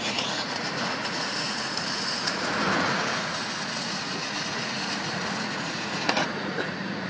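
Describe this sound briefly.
Stick (arc) welding on a steel fence post.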